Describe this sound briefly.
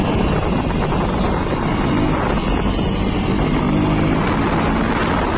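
Yamaha Fazer motorcycle's single-cylinder engine under way.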